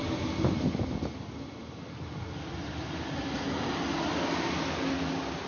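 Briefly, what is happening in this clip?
A large vehicle passing close by.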